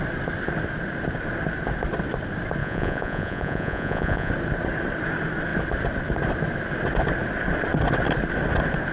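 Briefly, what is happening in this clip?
Mountain bike rolling along a dirt forest trail, heard from a head-mounted camera.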